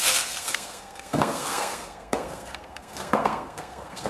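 Cardboard packaging and plastic wrap being handled: a run of rustling, scraping bursts with a few soft knocks as the box is opened.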